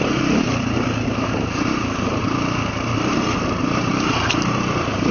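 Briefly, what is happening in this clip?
Dirt bike engine heard up close on board while riding a trail, its pitch rising and falling with the throttle.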